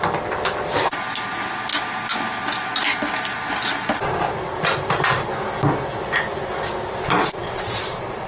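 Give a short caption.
Kitchen utensils and dishes being handled during baking.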